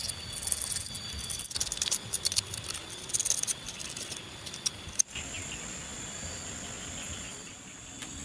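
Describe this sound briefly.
Insects chirping and trilling in several high, steady tones.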